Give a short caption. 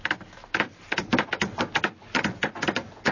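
Hand tools striking again and again at a building site.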